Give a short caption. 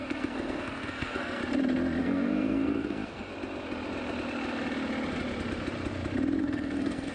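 KTM 300 TPI two-stroke dirt-bike engine running on rocky single track, its pitch rising and falling in several surges as the throttle opens and closes.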